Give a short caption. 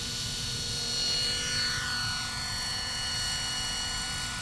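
Electric scale RC helicopter (Minicopter Heli-Baby, Plettenberg motor, 1.12 m two-blade rotor) running: a steady whine of motor and gears over the low beat of the rotor.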